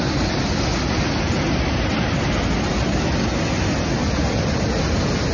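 Steady rush of a large waterfall's falling water, an even, unbroken noise.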